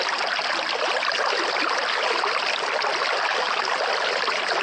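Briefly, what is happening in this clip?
Running water babbling and trickling like a small stream, a steady bubbly wash of sound.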